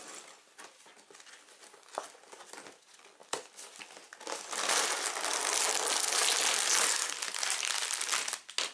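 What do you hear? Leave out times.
A cardboard Lego box being opened and a plastic bag of bricks taken out and handled.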